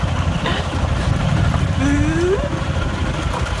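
Open-sided cart driving along, a steady low rumble of the vehicle with wind buffeting the microphone, and a short rising vocal sound about two seconds in.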